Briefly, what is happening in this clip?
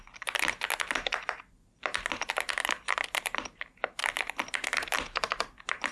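Fast typing on a Yunzii AL66 65% aluminium mechanical keyboard with factory-lubed Yunzii Milk linear switches and a gasket-mounted polycarbonate plate: a dense run of keystrokes with a few brief pauses.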